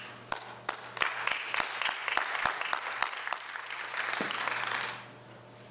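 Short round of audience applause: one nearby clapper's sharp claps stand out at about three a second over the softer clapping of the rest, and it dies away about four and a half seconds in.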